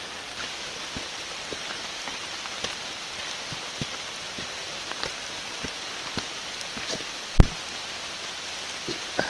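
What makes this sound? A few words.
rain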